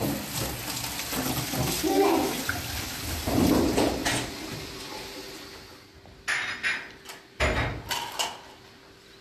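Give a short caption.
Water running from a kitchen tap into a sink basin while dishes are washed.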